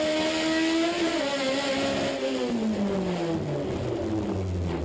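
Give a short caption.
Race car engine heard from inside the cockpit during a drag run.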